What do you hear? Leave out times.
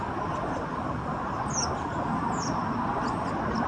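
Outdoor ambience.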